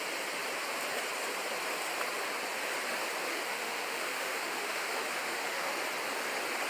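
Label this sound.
waterfall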